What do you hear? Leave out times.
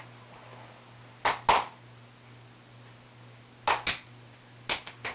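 Sharp knocks in pairs.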